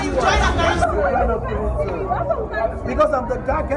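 Several people talking and chattering over one another close to the microphone, with crowd babble behind.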